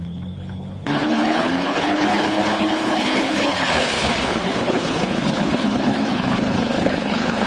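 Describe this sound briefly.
Turbocharged rotary engine in an ATV, idling briefly.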